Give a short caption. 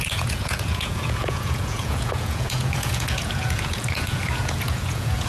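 A group of cats crunching dry kibble: a dense, irregular stream of short, sharp crunches and clicks from many mouths at once, over a steady low hum.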